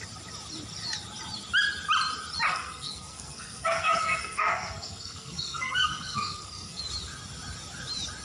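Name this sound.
dog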